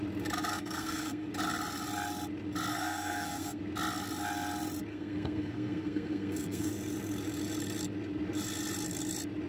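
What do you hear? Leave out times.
Wood lathe running with a steady hum while a tool or abrasive scrapes against the spinning paduk blank. The scraping comes and goes in passes.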